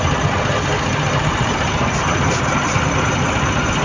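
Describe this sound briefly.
Volzhanin-5270 city bus driving, heard from inside the passenger cabin: a steady low engine drone with road noise.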